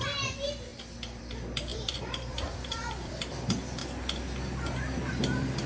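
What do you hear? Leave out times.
Children's voices calling and playing in the background, with scattered sharp metallic clinks and knocks from hand work on a car's rear axle hub.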